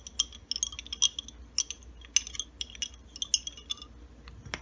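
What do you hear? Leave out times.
Wooden lace bobbins clicking against one another in quick irregular clusters as pairs are crossed and twisted while making bobbin lace, with a few heavier knocks now and then.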